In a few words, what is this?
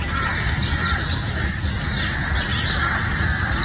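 crow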